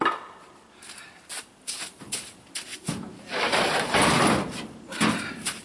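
Concrete cinder blocks being handled: a sharp knock as a block is set down on a stack, footsteps, more knocks, and a rough scrape lasting about a second near the middle as a block is dragged or slid.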